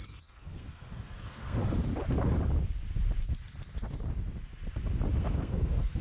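Two quick strings of short, high pips blown on a gundog whistle, the first right at the start and a longer one about three and a half seconds in, to signal the working dog.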